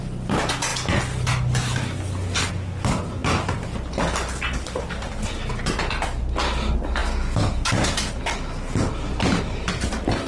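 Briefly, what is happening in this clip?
A small football being kicked along pavement and bouncing off it: a run of irregular sharp thuds and taps, mixed with footsteps.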